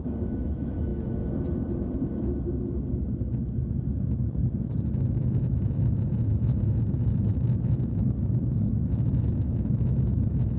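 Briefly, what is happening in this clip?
Boeing 737-800 cabin sound at an over-wing window seat: its CFM56-7B turbofans start with steady tones.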